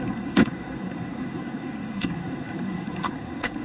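Computer keyboard keystrokes: about five faint, irregularly spaced key clicks as a few letters are typed.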